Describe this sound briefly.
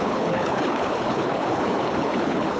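Steady rushing of a flowing river's current.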